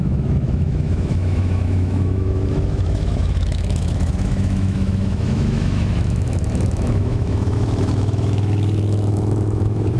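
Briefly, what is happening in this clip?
A steady stream of cruiser and touring motorcycles riding slowly past close by, one after another, their engines running low and loud with the pitch shifting as each bike goes by.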